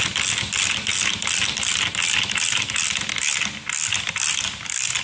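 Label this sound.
ratchet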